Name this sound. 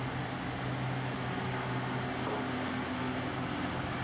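dump truck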